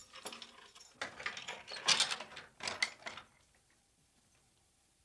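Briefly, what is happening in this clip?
Wooden knocking and rattling.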